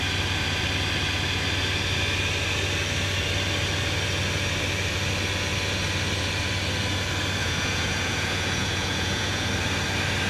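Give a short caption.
Ultralight aircraft's engine and propeller running steadily in cruise flight, a constant low drone heard from inside the cockpit with airflow noise over it.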